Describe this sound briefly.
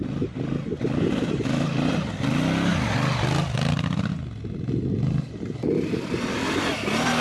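Honda Africa Twin adventure motorcycle engine revving hard in deep sand, its pitch rising and falling again and again as the rear wheel digs in and throws sand.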